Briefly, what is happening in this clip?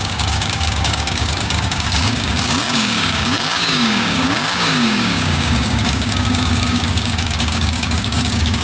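Two mud-racing trucks' engines revving, their pitch rising and falling.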